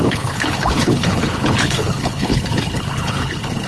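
Small motor boat's engine idling steadily, with scattered knocks of wood and bamboo against the hull and platform.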